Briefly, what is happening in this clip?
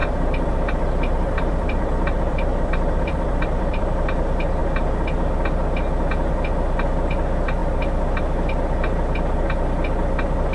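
A car's indicator relay ticking in a steady, even rhythm over the engine idling while the car stands still.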